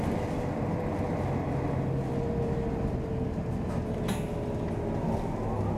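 City bus driving, heard from inside the passenger cabin: a steady engine drone and road rumble, with a brief hiss about three and a half seconds in.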